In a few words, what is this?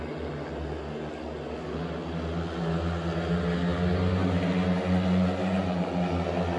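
speedway motorcycle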